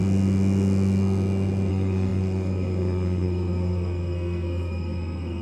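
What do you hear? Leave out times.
Brushless electric motor and propeller of an FMS 1500mm P-47 model plane, heard from the onboard camera as a steady humming drone.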